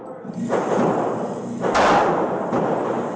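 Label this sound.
gunshot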